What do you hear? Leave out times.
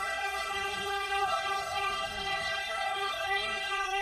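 Fire engines' horns sounding together in one long, unbroken, steady chord, the fire brigade's salute at a firefighter's funeral.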